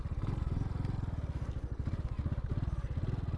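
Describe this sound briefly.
Honda Pop 110i's small single-cylinder four-stroke engine running at low speed, with a steady rapid pulse.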